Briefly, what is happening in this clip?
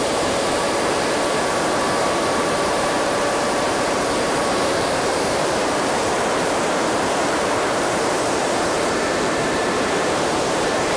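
Steady rush of wind over the wing-mounted camera of a BRM Citius ultralight in cruising flight.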